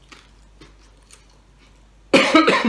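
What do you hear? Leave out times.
A man coughing.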